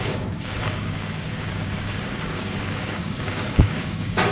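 CNC plasma cutter cutting sheet metal: a steady hiss from the cut, with a single low thump near the end.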